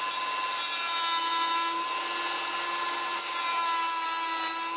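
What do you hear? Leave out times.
Handheld rotary tool with a cut-off disc running at high speed, a steady whine that dips and wavers as the disc bites into the antenna mounting plate.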